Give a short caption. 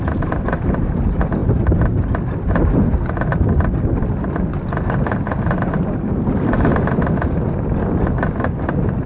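Wind buffeting the microphone: a steady, rumbling rush of noise that swells and eases.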